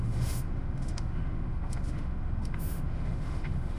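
Steady low rumble inside a car cabin, with a few faint short rustles and clicks over it.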